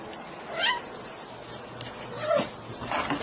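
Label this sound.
cat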